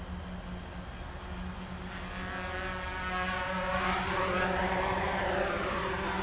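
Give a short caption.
Small quadcopter's electric motors and propellers buzzing steadily.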